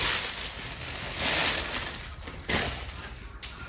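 Rustling of a pink cotton mekhela sador being unfolded and shaken out by hand, in a few soft swishes that fade toward the end.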